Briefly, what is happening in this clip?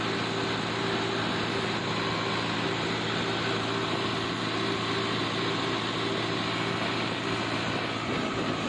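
Farmtrac 6055 PowerMaxx tractor's diesel engine running steadily under way on the road, heard from the driver's seat.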